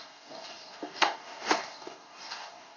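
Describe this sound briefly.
Plastic crates being set down in an SUV's cargo area.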